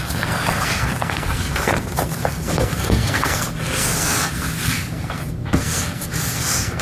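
Rustling and brushing of a soft fabric tool case being folded shut and handled on a desk, with a few light taps and knocks scattered through it.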